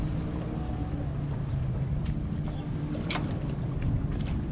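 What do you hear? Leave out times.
Outboard motor idling with a steady low hum, under wind on the microphone.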